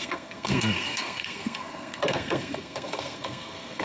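Irregular metallic clicks and knocks of a setscrew and Allen key being worked into the neutral lug of a metal meter base, with a sharper pair of knocks about halfway through.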